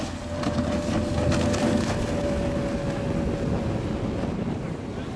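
Outboard-powered cuddy boat running at speed past the microphone. Its engine is a steady whine that drifts slightly lower and fades after about four and a half seconds, over wind buffeting the microphone and the rush of water.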